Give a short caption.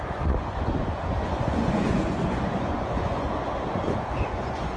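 Freight train of car-carrier wagons running through the station.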